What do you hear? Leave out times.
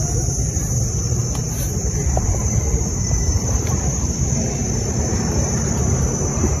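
Insects calling in a steady, unbroken high-pitched chorus over a low rumble, with a few faint scattered clicks.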